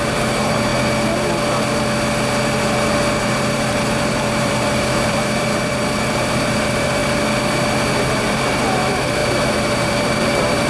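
Fire engines running steadily at the scene: a constant engine drone with a steady whine held over it, unchanging throughout.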